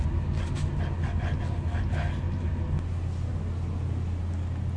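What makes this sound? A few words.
hum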